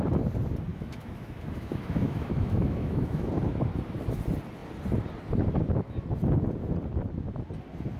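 Wind buffeting the microphone in uneven gusts, a loud, rumbling low roar that rises and falls.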